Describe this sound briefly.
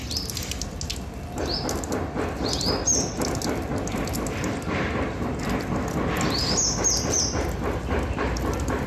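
Water from an outdoor tap trickling and splashing in short spells as a small child plays with it.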